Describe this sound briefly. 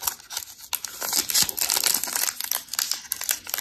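Foil wrapper of a baseball card pack being torn open by hand.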